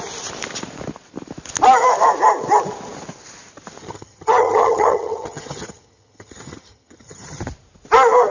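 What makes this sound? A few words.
dog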